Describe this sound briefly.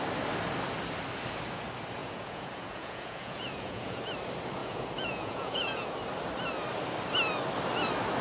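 Sea surf breaking and washing against the shore below, the noise rising and falling in slow swells.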